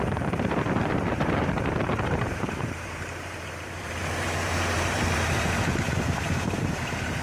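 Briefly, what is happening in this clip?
Small-block 350 V8 with an Edelbrock 1405 four-barrel carburetor, idling steadily.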